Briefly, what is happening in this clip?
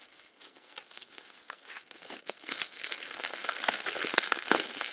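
Crinkle-cut paper shred packing filler rustling and crinkling as hands rummage through it in a box.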